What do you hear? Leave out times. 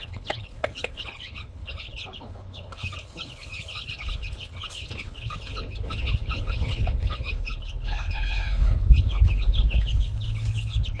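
Chicks peeping steadily in a busy high chorus while they forage with their hen.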